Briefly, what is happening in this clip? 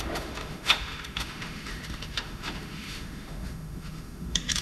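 Scattered light metallic clicks and taps of a hand wrench working the timing cover bolts.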